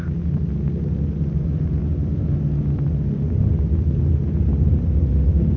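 Steady low drone of a B-50 bomber's four radial piston engines overhead on its bombing run, growing slightly louder.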